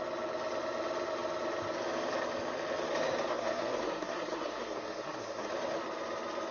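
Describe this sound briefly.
Bernina electric sewing machine running steadily, stitching a straight-stitch hem along cotton fabric.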